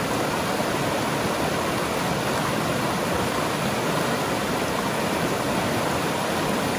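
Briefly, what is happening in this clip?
A shallow river rushing fast over rapids, its white water making a steady, even rushing sound.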